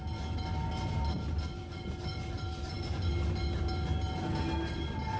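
Steam-hauled train rolling slowly, heard from beside the locomotive, class 86 tank engine 86 1333-3: a steady low rumble with several steady tones held above it.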